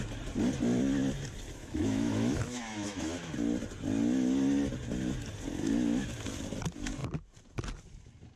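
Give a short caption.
KTM two-stroke dirt bike engine revving in repeated throttle bursts, pitch rising and falling, while riding rough ground.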